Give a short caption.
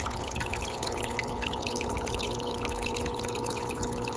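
Aquarium filter running, with water trickling and bubbling back into the tank in a fine continuous patter. A faint steady hum sits underneath.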